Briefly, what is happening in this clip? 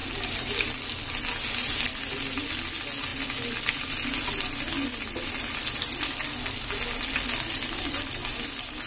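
Masala-coated fish slices shallow-frying in oil on a flat tawa griddle: a steady sizzle with scattered crackling spits of hot oil.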